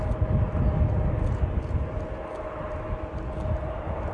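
Antonov An-225 Mriya's six turbofan engines at takeoff thrust as the aircraft climbs away. They make a deep rumble, loudest in the first second or two, with a steady whine above it.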